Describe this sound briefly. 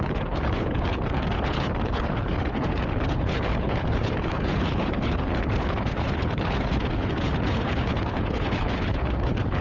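Passenger cars of a train rolling past close by: a steady rumble of steel wheels on the rails with many small clicks, under heavy wind noise on the microphone.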